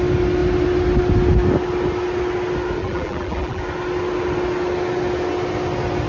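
Idling 1.5-litre four-cylinder engine of a 2018 Chevrolet Sail, heard close up in the open engine bay: a steady whirring hum with one constant tone. There are a few soft knocks about one to two seconds in.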